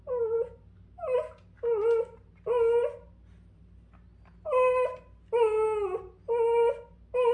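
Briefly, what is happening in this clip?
A long-haired dachshund whining over and over in short, high cries, many of them dropping in pitch. There are two runs of about six whines each, with a short pause between them.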